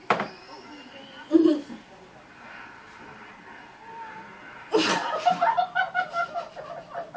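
A young woman bursting into laughter about halfway through: a sudden explosive snort, then a run of quick, even ha-ha pulses, muffled behind a hand over the mouth. Earlier there is a sharp click and a short thump.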